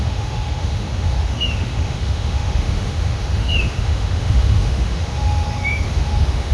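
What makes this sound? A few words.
birds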